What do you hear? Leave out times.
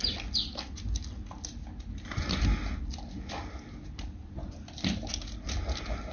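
Dog licking, mouthing and biting at a raw cow tongue: wet smacking and clicking of the mouth and teeth on the soft meat.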